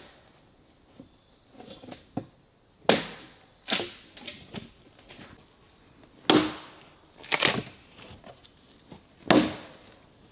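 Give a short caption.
A small hatchet chopping and splitting weathered dead wood.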